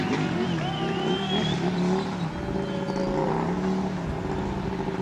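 Several racing superbike engines running and revving together, their pitch rising and falling.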